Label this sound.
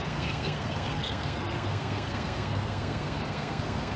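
outdoor ambience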